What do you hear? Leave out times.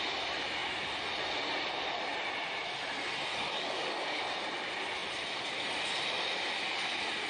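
Long freight train of loaded bogie stone wagons rolling past at speed: a steady, loud rumble and clatter of wheels on rail.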